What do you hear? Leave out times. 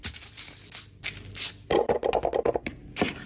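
Close-up kitchen food-preparation sounds: a run of sharp clicks, knocks and scrapes.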